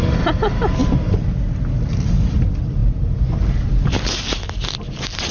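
Toyota RAV4 driving on the road, heard from inside the cabin: a steady low rumble of engine and tyre noise, with a few short knocks and clicks about four to five seconds in.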